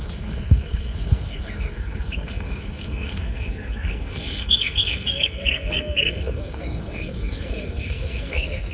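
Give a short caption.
Birds calling.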